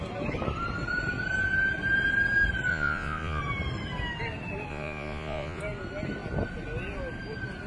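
Emergency vehicle siren wailing: its pitch rises about half a second in, holds, slides slowly down, then climbs again past the middle and holds. Faint voices sound underneath.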